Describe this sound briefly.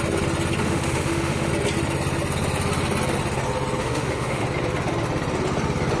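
Small single-cylinder petrol engine on a sugarcane juice cart running steadily at an even speed.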